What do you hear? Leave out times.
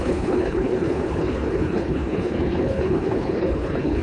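Car-wash dryer blowers running.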